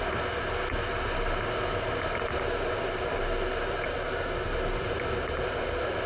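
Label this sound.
glider airflow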